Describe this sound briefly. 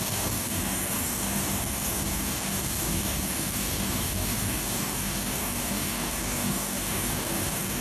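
400-watt die-board laser cutter running while it cuts a shape into a die board: a steady hiss with a low hum underneath, unchanging throughout.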